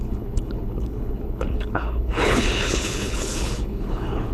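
Close-up eating sounds of people biting into and chewing a soft custard-filled pastry: scattered small wet clicks and smacks, with a louder, hiss-like noise lasting about a second and a half near the middle.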